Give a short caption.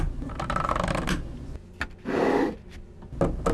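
Small neodymium magnetic balls clicking and rattling as they snap together, with sheets of balls pressed onto and peeled off a block built of them.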